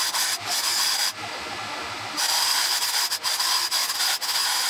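Jackhammer fitted with a scraper blade and mounted in a wheeled cart, running as the blade scrapes old flooring adhesive off a concrete subfloor. It is loud, with a steady high whine, and eases off for about a second a little way in before running again.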